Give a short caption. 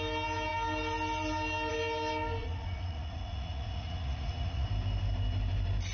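Indian Railways WDG4 diesel locomotive, with its EMD 16-cylinder two-stroke engine, running with a steady low throb that grows louder as it approaches.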